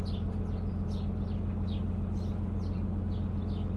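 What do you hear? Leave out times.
A narrowboat's engine running steadily under way, a constant low drone. Birds chirp and sing in quick short notes over it.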